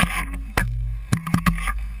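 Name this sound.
skis on snow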